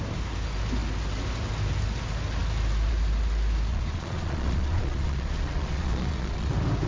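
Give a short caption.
Hail and rain falling on an aluminum boat's cabin and the water around it, an even hiss over the steady low hum of twin outboard motors running under way.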